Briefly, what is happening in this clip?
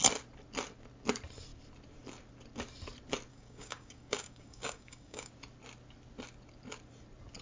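A person chewing rice noodles with wet mouth clicks.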